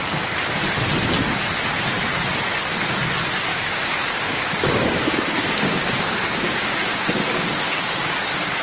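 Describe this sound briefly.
Heavy rain pouring steadily, with low thunder rumbling several times.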